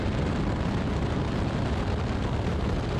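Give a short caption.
Steady in-flight engine and wind noise of a Fokker D.VII biplane with its original Mercedes D.III inline six-cylinder engine, heard from a camera mounted on the aircraft, with a heavy rumble and wind rushing over the microphone.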